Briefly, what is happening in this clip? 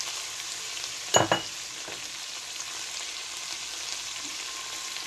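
Mutton liver masala sizzling in a steel pot.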